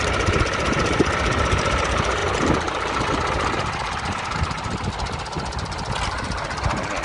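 Ford farm tractor engine running as it hauls a loaded trailer, easing off about halfway through as the tractor slows.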